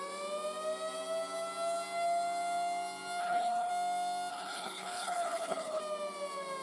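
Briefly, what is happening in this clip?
Federal Signal Thunderbolt 1000 outdoor warning siren with blower, horn fixed (not rotating), sounding the attack signal.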